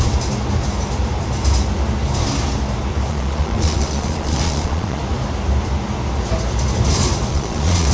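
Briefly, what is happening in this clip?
Xiamen King Long XML6125JHEVG5CN1 hybrid city bus under way, heard inside the cabin: a steady low rumble with scattered knocks and rattles.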